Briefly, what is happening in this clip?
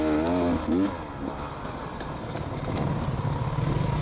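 Enduro motorcycle engine under way, revving up and down again and again as the throttle is worked.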